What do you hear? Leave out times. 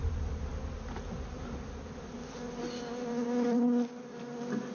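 Honey bees buzzing around the microphone, the hum swelling and fading over and over as bees fly close past. A few sharp knocks sound in between.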